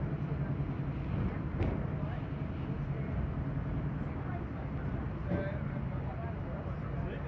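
Walt Disney World monorail running at speed, heard from inside the passenger cabin: a steady low hum and rumble from the train, with a brief sharp click about one and a half seconds in.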